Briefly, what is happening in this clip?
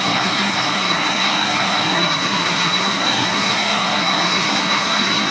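Heavy diesel machinery running steadily as a high-dump cart's hydraulics raise its hopper over a semi-trailer.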